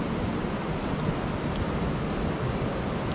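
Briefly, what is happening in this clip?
Steady rush of a river, with a scattering of sharp crackles and pops from firewood burning in a metal fire bowl.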